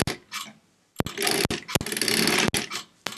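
Sewing machine stitching slowly through a fused appliqué block. It runs for about two seconds from a second in, with a few sharp clicks.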